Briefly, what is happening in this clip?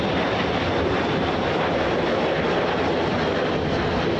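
Boeing E-3D Sentry's four CFM56 turbofan engines, loud and steady, as the jet passes overhead and heads away.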